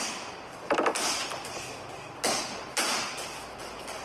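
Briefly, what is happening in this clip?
Gloved punches landing on a hanging heavy bag: sharp smacks at an irregular pace, some in quick pairs or runs, with lighter hits between, each ringing briefly in the large room.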